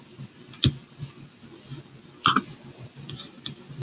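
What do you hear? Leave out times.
Computer clicks.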